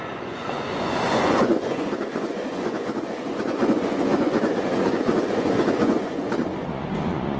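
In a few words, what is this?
train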